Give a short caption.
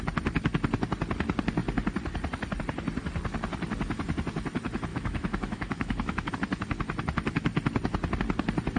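DJI Phantom quadcopter's rotors heard through the onboard GoPro, a steady low rushing buzz with a rapid flutter, as the drone lifts off and climbs.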